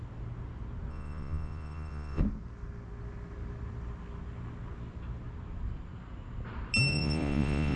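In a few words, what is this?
ambient rumble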